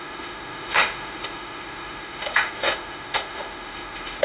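Sharp plastic clicks and taps as a CD is handled out of its album packaging and pressed onto the spindle of a wall-mounted CD player. There are about five clicks, the loudest about half a second in and near the end.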